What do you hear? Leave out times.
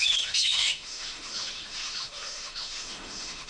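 A flock of caged lovebirds chattering and squawking steadily.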